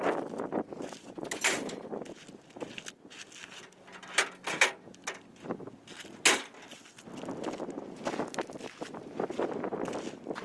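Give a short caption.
Steel compartment doors of a pickup's utility service body being shut and latched.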